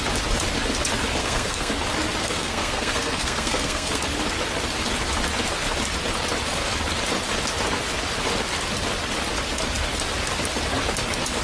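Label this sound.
rain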